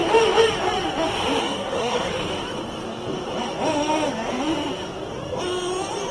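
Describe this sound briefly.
Several .21 nitro engines in 1/8-scale RC buggies running at once, each whine rising and falling in pitch as the cars accelerate and brake.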